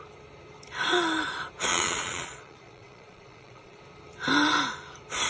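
A woman breathing on wet paint to dry it: two rounds of exhales, each a short voiced 'haa' followed by a breathy blow.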